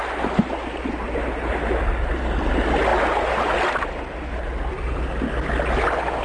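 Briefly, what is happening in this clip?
Surf.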